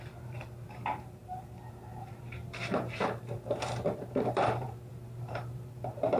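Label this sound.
metal tools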